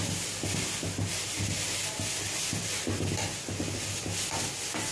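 Punugulu (rice and urad dal batter fritters) deep-frying in hot oil in an iron kadai, the oil sizzling steadily. A steel slotted spoon scrapes and clinks against the pan several times as the fritters are turned and lifted out.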